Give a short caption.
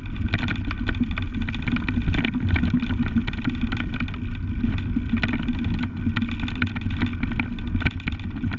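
Bicycle ridden fast over a woodland dirt trail: a steady low rumble from the tyres and frame on the rough ground, with frequent knocks and rattles over bumps.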